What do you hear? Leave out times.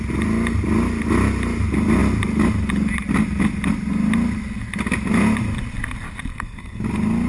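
Snorkeled ATV engine running as the quad rides slowly along a trail, its revs rising and falling over and over with the throttle.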